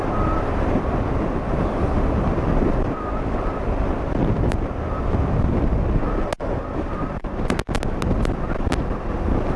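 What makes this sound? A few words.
vehicle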